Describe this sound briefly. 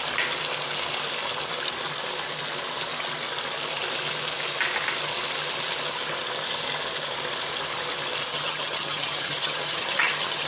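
Chicken and tomatoes frying in oil in a karahi on a high flame: a steady sizzle.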